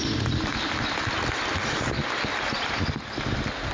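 Audience applauding, a dense patter of many claps that slowly dies down.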